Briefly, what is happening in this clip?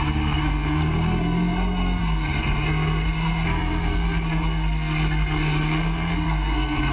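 ATV engine running steadily as the quad rides a muddy forest trail, its revs rising and easing slightly now and then.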